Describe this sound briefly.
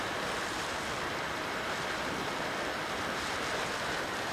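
Air rushing and buffeting over the onboard camera's microphone of a Bixler 3 RC glider in flight on a windy day.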